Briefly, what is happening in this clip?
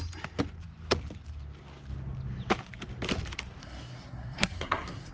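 24-inch Cold Steel Latin machete chopping into dry, weathered wood.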